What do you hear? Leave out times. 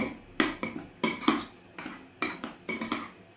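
A spoon clinking and scraping against a bowl as a thick chili-paste sauce is stirred: a rapid, irregular run of clinks with scrapes between them.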